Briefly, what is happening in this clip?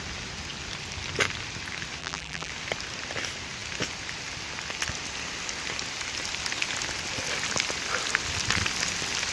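Heavy rain falling steadily on a wet asphalt road.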